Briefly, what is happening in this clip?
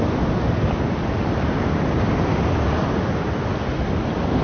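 Choppy Black Sea surf washing and breaking against a concrete groyne, a steady rushing of waves, with wind buffeting the microphone.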